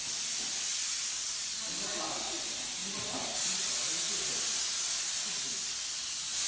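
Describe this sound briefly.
Jet of high-temperature steam hissing steadily from a handheld steam lance.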